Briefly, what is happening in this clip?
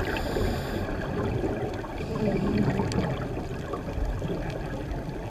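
Scuba diver breathing through a regulator underwater.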